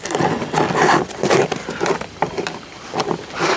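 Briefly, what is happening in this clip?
A tin can being worked open with a knife: irregular scraping and clicking of metal, mixed with rustling of clothing close by.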